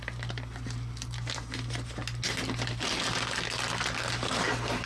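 Plastic zip-lock bag of parts being handled and opened, crinkling, with scattered clicks at first and denser, louder crinkling from about three seconds in.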